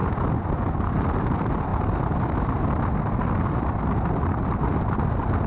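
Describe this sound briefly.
Steady rush of wind over a car-mounted camera's microphone as a 2006 Mini Cooper S drives along at speed, with the car's engine and tyre noise underneath.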